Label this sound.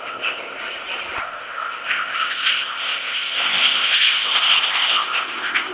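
jet aircraft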